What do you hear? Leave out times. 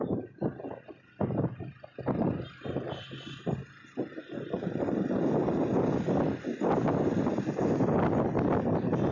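Moving motorcycle: wind rushing over the microphone together with engine and road noise.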